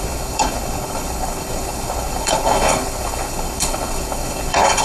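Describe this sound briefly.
A metal slotted spoon stirring and scraping in a cast-iron pot of boiling rice and vegetables, with a few sharp clinks of metal on pot.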